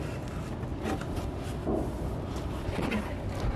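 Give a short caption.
Handling noise at a small engine's oil dipstick cap: scattered rubbing and light plastic clicks as the cap is worked back in.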